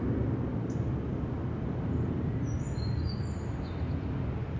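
Steady low outdoor background rumble, with a few faint high bird chirps about a second in and again in the second half.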